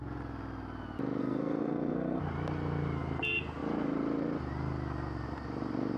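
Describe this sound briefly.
Royal Enfield Interceptor 650 parallel-twin engine through a Red Rooster aftermarket slip-on exhaust, ridden at low speed. The throttle is opened and closed in steps, so the exhaust note swells and drops several times.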